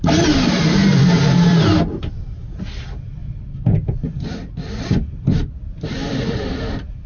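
Cordless drill driving screws through small aluminium angle brackets into the underside of a wooden countertop. The motor runs hard for about two seconds, its pitch sagging and wavering as the screw bites and seats. After that come a few short, quieter bursts and knocks.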